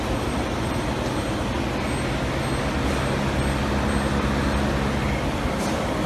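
Lasko pedestal fan running, a steady rush of air with a low motor hum that swells slightly midway, the airflow blowing across the microphone.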